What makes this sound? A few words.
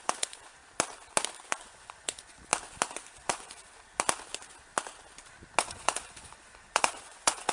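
fireworks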